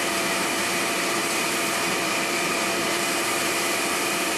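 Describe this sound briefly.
A CNC-converted Central Machinery milling machine starts running.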